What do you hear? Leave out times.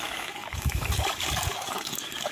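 Water splashing and sloshing in the shallows as a keepnet full of live small bream is handled, the fish stirring in the net.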